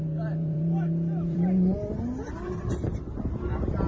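Twin-turbo Lamborghini Huracán's engine in a roll race, droning at a steady pitch and then rising as the cars accelerate hard. The drone gives way to loud wind and road rush past the open car window.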